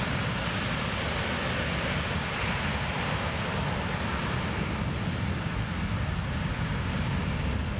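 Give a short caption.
Royal New Zealand Air Force Boeing 757's two Rolls-Royce RB211 turbofans: a steady high whine at low power as it lines up.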